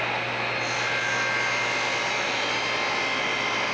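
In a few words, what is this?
table saw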